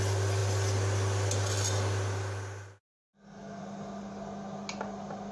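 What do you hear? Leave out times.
Induction cooktop running under a steel saucepan of water, pandan leaves and palm sugar: a loud, steady electrical hum with fan noise.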